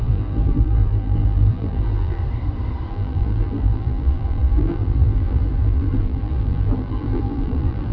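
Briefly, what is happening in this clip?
Electric commuter train running along the line, heard from inside the driver's cab.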